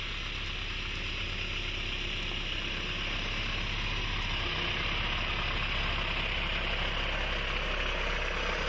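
Toyota Hilux's 2.4-litre four-cylinder diesel engine running steadily as the pickup crawls slowly over grass, growing louder as it draws near.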